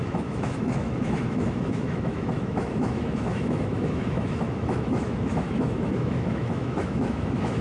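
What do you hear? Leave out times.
A long freight train of Slovak open coal wagons (gondolas) rolling past close by: a steady rumble of wheels on rail with dense, rapid clicking and clattering of wheels over the track.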